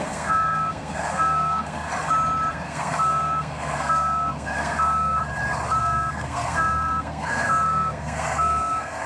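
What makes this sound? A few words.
backup alarm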